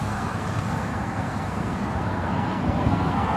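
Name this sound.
traffic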